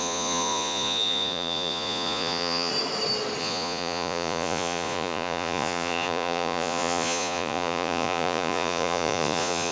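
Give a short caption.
Freight train of autorack cars rolling past with a steady rumble of wheels on rail. Wheel squeal comes and goes over it in high, wavering, sliding tones.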